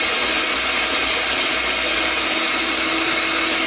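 Sunbeam stand mixer running at its lowest speed, its beaters whisking raw eggs in a stainless steel bowl: a steady motor whir, with a faint steady tone joining about halfway through.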